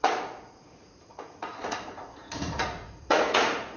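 A gas stove being switched on: four sharp clacks about a second apart as the burner knob is turned and the igniter clicks, the third followed by a brief low rumble as the burner catches.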